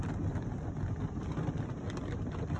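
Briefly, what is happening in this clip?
Automatic tunnel car wash heard from inside the car's cabin: a steady loud rumble of the wash machinery and water spray.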